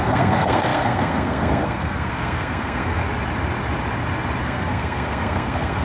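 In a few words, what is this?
garbage truck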